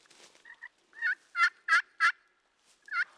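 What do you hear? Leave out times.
Turkey calls at close range.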